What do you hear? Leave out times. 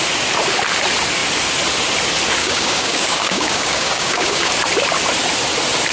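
Fast river water rushing over rocks.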